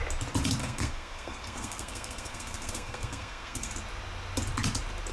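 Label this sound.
keyboard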